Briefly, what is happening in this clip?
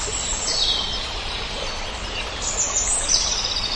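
Small birds chirping on and off in short high calls, over a steady low hum of background noise.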